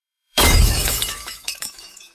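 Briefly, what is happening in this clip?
Glass shattering.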